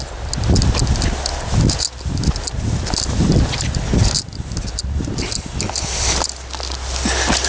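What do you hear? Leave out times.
Handling noise while fly casting: rustling and many irregular small clicks.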